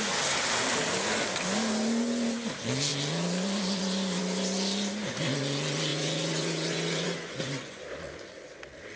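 Mini All4 Racing rally-raid car's six-cylinder turbodiesel engine under full throttle, pulling away through the gears: the engine note drops sharply three times as it upshifts, then fades as the car moves off down the gravel track.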